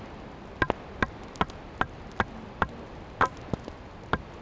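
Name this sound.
hatchet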